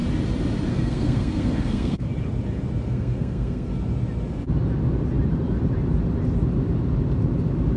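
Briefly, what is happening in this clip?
Jet airliner cabin noise: engines and airflow running steadily, heard in several short clips joined by abrupt cuts.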